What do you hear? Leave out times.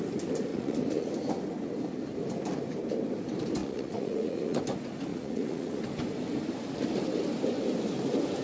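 Miniature railway train rolling along its track: a steady rumble of wheels on rail, with a few faint clicks now and then.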